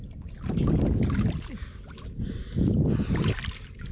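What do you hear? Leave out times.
River water sloshing and splashing around people wading chest-deep and groping along the bottom by hand.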